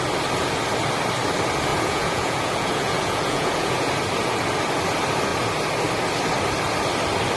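Steady, even rushing background noise with no distinct events in it.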